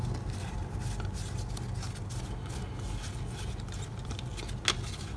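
Baseball trading cards being handled and flipped through in the hands: faint papery slides and light card clicks, with one sharper click about four and a half seconds in, over a low steady hum.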